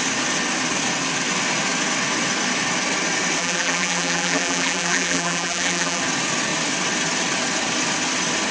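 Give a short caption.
6LN-120 rice huller-mill running under load: a loud, steady mechanical rushing noise.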